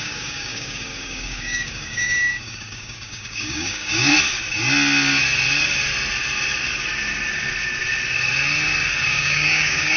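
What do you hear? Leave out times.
Two-stroke snowmobile engine heard from the rider's seat, running at speed and repeatedly revving up and easing off with the throttle.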